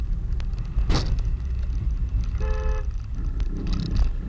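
Steady low rumble of a car driving, recorded by a dashcam inside the cabin, with a brief sharp noise about a second in and a short car horn blast about two and a half seconds in.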